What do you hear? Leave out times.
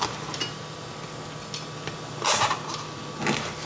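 Chef's knife cutting slices of bread into strips on a wooden cutting board: a few scattered crunches of the crust and taps of the blade on the board.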